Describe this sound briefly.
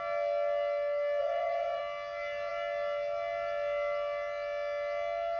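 Civil-defence siren sounding one continuous steady tone that does not rise or fall in pitch. It is the signal to stand for a period of silence in tribute.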